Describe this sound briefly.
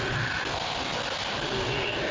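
Mori Seiki horizontal machining center milling aluminum jaws with a half-inch cutter: a steady hiss with a low hum that comes and goes as the tool cuts.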